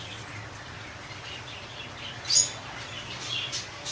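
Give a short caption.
Blue-and-gold macaw making a scatter of short, high chirps and clicks, a handful of times, over a steady low hum.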